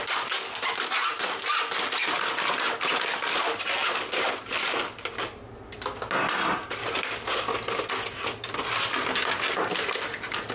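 Stiff clear plastic blister packaging being cut and pried open by hand, a dense run of crackles and clicks with a short lull about five seconds in.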